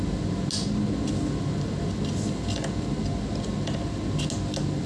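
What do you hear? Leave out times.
Multimeter test probe tips tapping and scraping on a laptop motherboard's components: a few light clicks.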